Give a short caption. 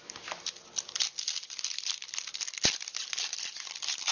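Plastic wrapping crinkling and tearing in irregular bursts as the shrink wrap is pulled off a sealed trading-card box and a card pack is opened.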